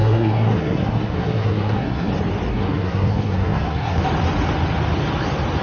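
Road traffic on a city street. A vehicle engine's low hum is loudest at the start and eases off after a second or two, over steady traffic noise.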